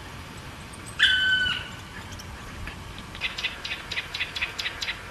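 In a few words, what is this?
roe deer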